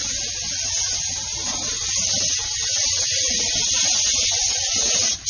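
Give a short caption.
Compressed-air paint spray gun with a cup underneath, hissing as it sprays paint. The hiss breaks off several times when the trigger is released.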